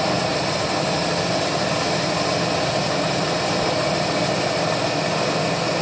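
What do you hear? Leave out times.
CNC milling machine cutting thin aluminium plate with a small end mill: a steady mechanical drone of the running spindle and the cut, with several constant tones.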